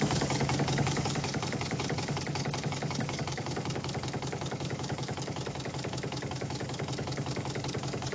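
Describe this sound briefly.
A motor running steadily with a rapid, even mechanical clatter.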